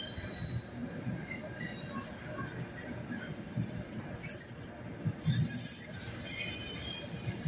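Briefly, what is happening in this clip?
Intermodal container freight train running through, its wagon wheels squealing: high squeals at several shifting pitches come and go over a steady low rumble of wheels on rail.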